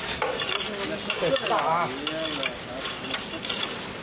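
Damp concrete mix being shovelled into the steel mould of a concrete hollow block machine: a gritty scraping and rattling with many sharp clicks as grit and stones hit and slide over steel. A short wavering tone is heard about two seconds in.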